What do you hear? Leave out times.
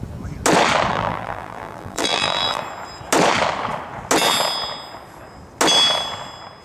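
Hi-Point 9mm pistol firing Blazer 9mm rounds.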